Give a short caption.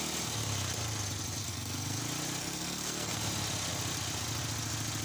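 Honda Wave 100's single-cylinder four-stroke engine running at idle on its freshly cleaned and refitted carburetor, the idle mixture not yet adjusted.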